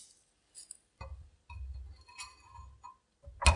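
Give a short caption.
Crisp-crusted taiyaki being handled with bamboo tongs and chopsticks in a non-stick taiyaki mold: irregular scraping and crackling of the crunchy crust against the mold, with light clicks of wood on the pan.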